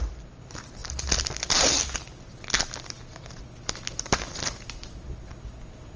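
Crinkling and rustling of trading card packaging and cards being handled, with a short loud rustle about two seconds in and smaller clicks and rustles after it.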